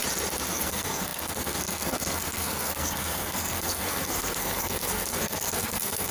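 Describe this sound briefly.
Halved boiled eggs frying in hot oil in a pan: a steady sizzle with fine crackling spits.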